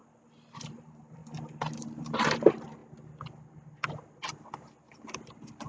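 Close handling noises: a string of short clicks, taps and rustles, loudest about two and a half seconds in, over a steady low motor hum in the distance.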